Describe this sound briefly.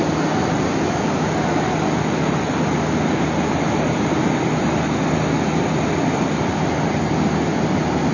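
Floodwater rushing through a street as a steady, unbroken noise, with a faint steady hum beneath it.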